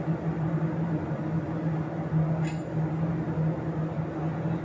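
Loud, steady engine-room drone from running marine diesel machinery: a constant low hum of unchanging pitch over a noise bed, with a single sharp click about two and a half seconds in.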